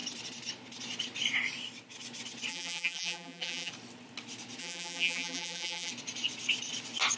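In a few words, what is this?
marker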